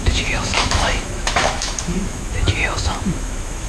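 A person whispering two short phrases, with a few sharp clicks in between.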